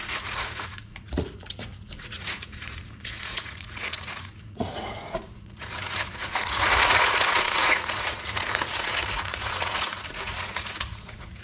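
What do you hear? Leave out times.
Fresh spinach leaves rustling and crinkling in nitrile-gloved hands as they are gathered from a steel bowl and bunched on a bamboo cutting board, in irregular handfuls.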